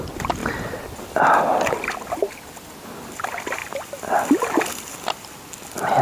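A hand sloshing and splashing in shallow water at the lake edge while grabbing a fish, in several short bursts, with a sharp click about four and a half seconds in.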